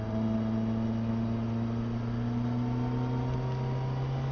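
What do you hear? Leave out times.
2021 Suzuki Hayabusa's 1340 cc inline-four engine running steadily, its pitch drifting slowly up and down.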